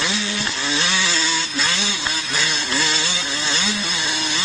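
Vintage motocross bike's engine running hard, its pitch climbing and then dropping back about once a second as the throttle is opened and shut through the track's turns and bumps.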